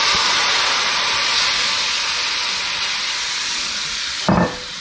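A splash of vermouth hitting a hot stainless skillet of sautéed morels and shallots, hissing and sizzling loudly as it boils off, easing slowly over several seconds. A short knock near the end.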